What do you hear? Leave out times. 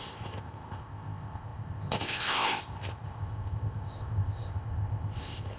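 Hoe scraping through wet concrete in a wheelbarrow.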